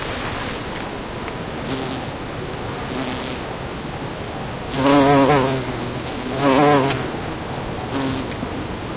Recording of a single bumblebee outside in a bush.